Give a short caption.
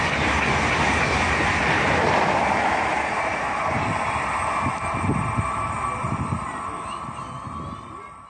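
Long-distance passenger train passing a station platform: two long horn blasts whose pitch drops as it draws level.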